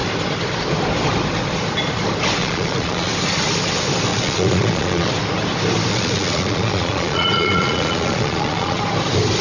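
Steady workshop background noise, with a few soft knocks as steel valve parts are handled, and two brief high-pitched squeals, one just after the start and one about seven seconds in.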